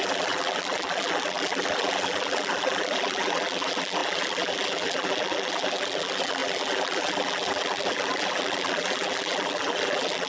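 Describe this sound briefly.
Water rushing steadily through a channel, still pouring in: a constant, even rush with no breaks.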